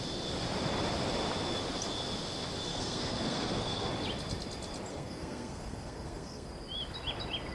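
Outdoor nature ambience: steady high insect trills over a soft background hiss, one trill stopping about four and a half seconds in, with a few short chirps near the end.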